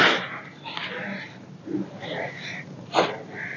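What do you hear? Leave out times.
Hands squeezing and crushing a pile of yellow-dyed baking soda powder.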